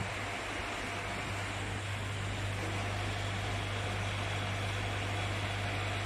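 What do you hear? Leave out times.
Watercolor pen assembling machine running: its vibratory bowl feeders give a steady low hum while the pen barrels inside them rattle, over a constant mechanical hiss.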